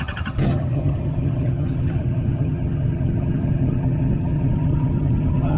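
Truck engine starting: a brief burst of cranking, catching with a loud hit under a second in, then idling steadily.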